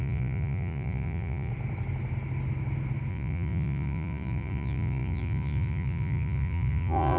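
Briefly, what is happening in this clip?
Diesel freight locomotives approaching, their low engine rumble growing louder.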